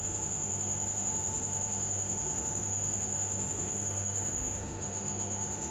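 A high, steady insect trill pulsing about eight times a second, over a faint low electrical hum.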